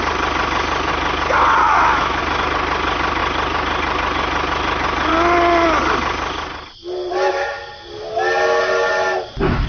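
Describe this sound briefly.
A vehicle engine running steadily.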